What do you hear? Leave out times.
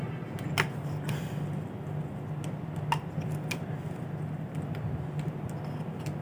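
A steady low mechanical hum.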